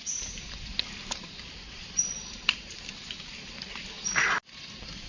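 Hands rustling through dry leaf litter on the forest floor, with scattered small clicks and a short, louder rustle near the end. A few brief, faint high chirps sound in the background.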